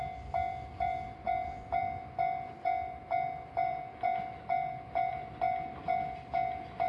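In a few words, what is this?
train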